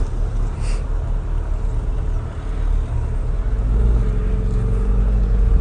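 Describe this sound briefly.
Low steady rumble of a stopped Suzuki Hayabusa motorcycle's inline-four engine idling.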